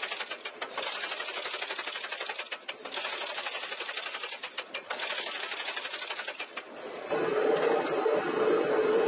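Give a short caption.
Small mechanical power hammer striking a red-hot steel bar in a fast, even rattle of blows, with a few short pauses.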